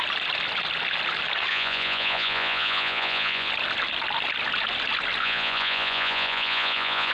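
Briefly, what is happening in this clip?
Small backyard pond waterfall: water spilling steadily from a raised basin into the pond below, a constant trickling splash.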